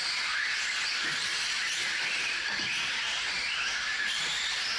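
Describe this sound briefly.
Radio-controlled 4WD short course trucks racing on a dirt track: a steady high whine and hiss of their electric motors and drivetrains, overlapping from several trucks, with occasional faint knocks from landings and bumps.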